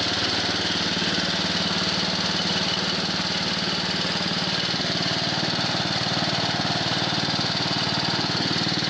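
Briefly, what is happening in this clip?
12-horsepower Briggs & Stratton single-cylinder engine on a Simplicity Sovereign 3012V garden tractor, running steadily at speed.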